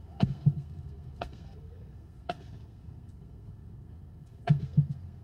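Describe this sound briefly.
Scattered sharp knocks and clicks, about a dozen, irregularly spaced and some in quick pairs, over a steady low background rumble.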